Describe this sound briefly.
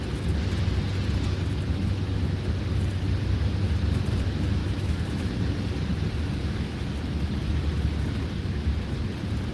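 Detroit Diesel 8V92TA two-stroke V8 diesel, freshly fitted with four new pistons and liners, running steadily under way at road speed in a Wanderlodge motorhome, heard from inside the cab as a steady low rumble mixed with road and wind noise.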